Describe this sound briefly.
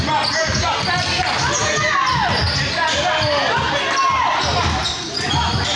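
A basketball bouncing on a gym court during play, under steady overlapping chatter and calls from spectators and players in a large, reverberant hall.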